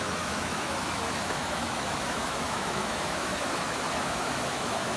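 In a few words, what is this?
waterfall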